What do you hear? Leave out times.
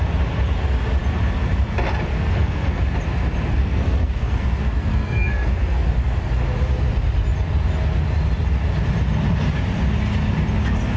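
Diesel engines of a Hitachi excavator and a Komatsu 380 wheel loader working, a loud, steady low rumble with the engine note swelling a couple of times.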